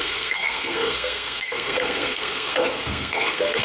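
Goat meat and ground spices sizzling as they fry in an open aluminium pressure cooker, with a steady hiss. A metal ladle stirring the pot scrapes and clinks against its sides about four times.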